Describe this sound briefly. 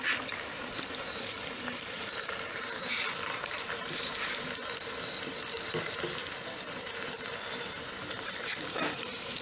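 Potato pakora deep-frying in hot oil in a tiny steel pot, the oil bubbling steadily, with a few sharp clicks.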